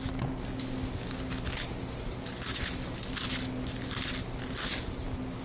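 Bible pages being leafed through: a soft knock about half a second in, then a run of short papery rustles.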